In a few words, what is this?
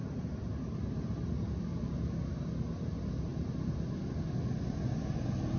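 rumble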